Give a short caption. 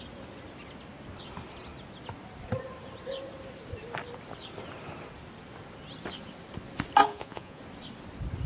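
Small birds chirping outdoors: short, high, falling calls scattered throughout, over a faint steady tone that comes and goes.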